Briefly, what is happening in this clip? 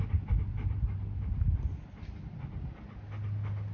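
Golden retriever puppy panting.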